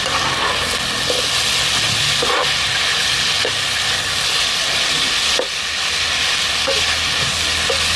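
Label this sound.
frying pan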